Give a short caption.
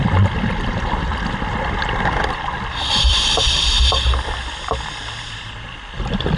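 Scuba diver breathing through a regulator underwater.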